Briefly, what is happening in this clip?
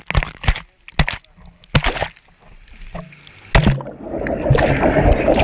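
Pool water splashing and sloshing close to the microphone.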